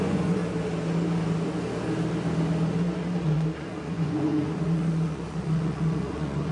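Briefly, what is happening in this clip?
Lamborghini Huracán Evo's V10 engine running at low speed and idling, a steady low hum.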